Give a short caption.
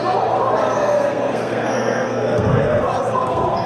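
Basketball bouncing on a wooden gym floor, with players' voices calling out, all echoing in a large gymnasium.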